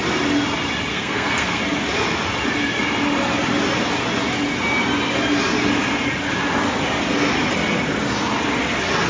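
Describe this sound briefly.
Steady gym room noise: a constant rumble with a faint hum and no distinct impacts.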